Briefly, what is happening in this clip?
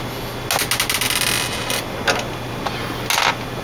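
Clicks and knocks from handling a plastic LCD monitor back cover and small tools while its screws are fitted.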